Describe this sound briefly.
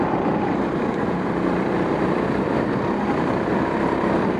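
Go-karts racing, the onboard kart's motor running steadily under throttle, its pitch rising and falling slightly through the corners, with another kart close ahead.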